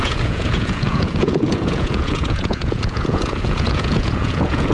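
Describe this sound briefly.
Wind buffeting the microphone of a mountain bike descending a dirt trail at speed, mixed with tyres rolling over dirt and the bike rattling and knocking over bumps.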